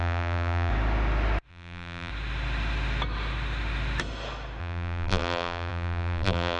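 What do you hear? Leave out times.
An oxygen lancing rod burning into a stuck steel boom pin, a harsh steady hiss over a low hum.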